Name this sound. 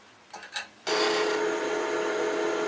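wood lathe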